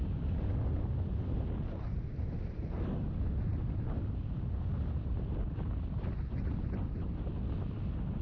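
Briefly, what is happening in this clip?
Wind buffeting the camera's microphone while skiing downhill, a steady low rumble, with the hiss and scrape of skis sliding over snow.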